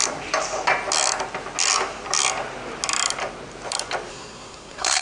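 Ratchet wrench clicking in repeated short bursts, roughly one every half second to second, as it turns the jack screw of a conveyor belt drive. The screw is being tightened to bring the drive belts up to tension.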